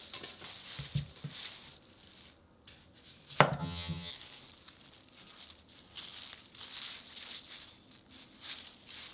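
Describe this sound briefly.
Radish greens rustling, snapping and tearing as the tough outer stalks are stripped off the bunch by hand, in irregular bursts.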